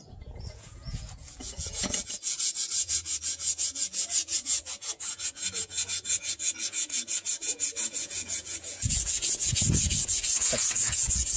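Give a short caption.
Sandpaper rubbed by hand along a wooden axe handle.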